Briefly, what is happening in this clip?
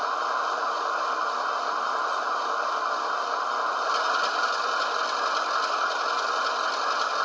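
HO-scale model locomotive's Tsunami2 sound decoder playing a GE GEVO diesel prime mover through its small onboard speaker, thin and without bass, being notched up in RPM.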